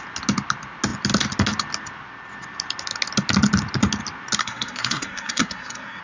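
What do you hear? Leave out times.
Typing on a computer keyboard.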